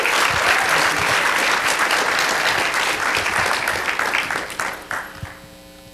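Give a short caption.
Audience applauding.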